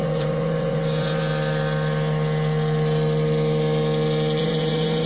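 Overhead router's motor running with a steady hum, its bit cutting into a wooden board fed along the fence; a hiss of cutting joins about a second in.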